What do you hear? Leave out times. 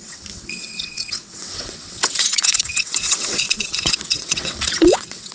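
A perch being landed from an ice-fishing hole: a run of light clicks and rattles as the fish comes up and flaps on the ice.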